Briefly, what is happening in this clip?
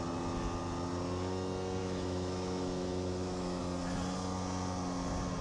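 Snowmobile engine running hard under the rider, its pitch rising and falling as the throttle is worked, with the revs dropping briefly several times.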